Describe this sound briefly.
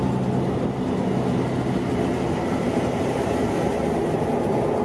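Diesel semi-trailer truck running on a highway: a steady low engine drone over road and tyre noise.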